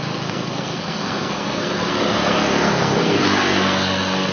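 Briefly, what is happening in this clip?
Motorbikes passing on a road, each swelling and fading away.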